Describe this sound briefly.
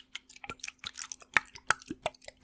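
Small bottle of blue alcohol liquid shaken right at the microphone: liquid sloshing inside with a dense, irregular run of crackly clicks.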